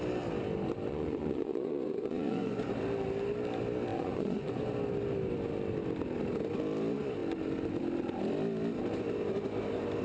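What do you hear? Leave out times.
Honda CR250R two-stroke dirt bike engine being ridden hard, its pitch rising and falling over and over as the throttle is opened and closed.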